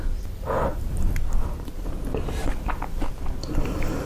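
A person eating a spoonful of kimchi-octopus porridge close to the microphone: a short noisy scoop-and-sip a little under a second in, then chewing with many small wet mouth clicks.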